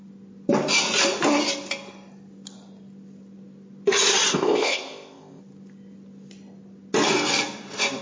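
A spoon scraping and clinking against a bowl of thick dal and potatoes, in three short bursts about three seconds apart, over a faint steady hum.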